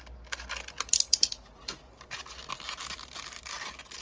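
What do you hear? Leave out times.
Clear PET plastic blister pack on a card backing being handled: scattered crinkles, scrapes and sharp clicks.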